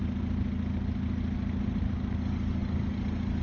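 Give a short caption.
Volkswagen Golf hatchback engine idling, heard close behind its twin tailpipes: a steady low drone that holds even throughout.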